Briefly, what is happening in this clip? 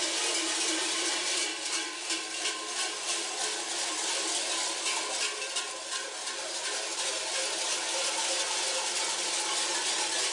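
Many cowbells (chocas) worn at the waists of cigarrón carnival costumes, clanging together in a dense, continuous jangle as a troupe of cigarróns runs past.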